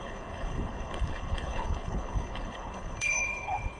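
A bicycle's handlebar bell rung once about three seconds in: a single bright ding that rings on briefly and fades. Under it is the steady wind and road noise of the moving bicycle.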